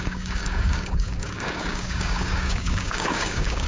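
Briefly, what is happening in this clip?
Sounds aboard a small fishing boat on the water: a steady low hum under a noisy wash and rumble.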